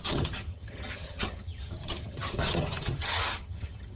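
Cardboard box scraping and rustling as a tea harvester is handled and pulled out of its packaging, with a knock just after the start and a louder scrape about three seconds in.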